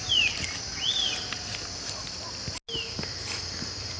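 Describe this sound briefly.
Rural outdoor ambience.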